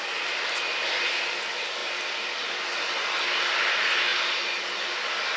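Jet aircraft engines heard across an airfield: a steady rushing noise with a faint whine through it, swelling to its loudest about three and a half seconds in and easing off again.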